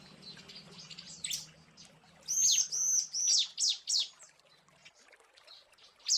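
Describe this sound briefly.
Female bar-winged prinia (ciblek) calling to draw a male.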